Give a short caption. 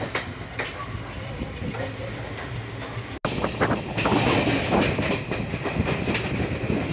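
Passenger coaches running at speed, wheels clicking over rail joints and points, heard from an open coach door.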